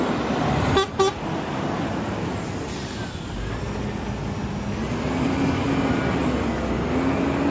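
Scania R480 lorry's diesel engine pulling away, with two short horn toots about a second in. The engine note rises steadily through the second half as the truck picks up speed.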